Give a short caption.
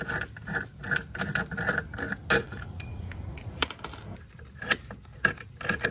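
Metal hand tool clicking and clinking on the bolts of the factory transmission mount bracket as they are loosened and the bracket is taken off.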